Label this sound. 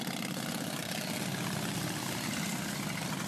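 motorcycles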